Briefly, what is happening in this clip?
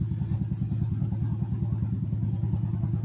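A small engine running steadily at a constant speed, with a fast, even low beat. A thin, steady high whine sits above it.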